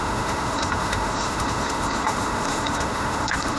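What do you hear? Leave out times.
Bacon sizzling steadily in a stainless steel frying pan over a gas burner, with a few sharp clinks of metal on the pan as the lid comes off and a fork turns the strips.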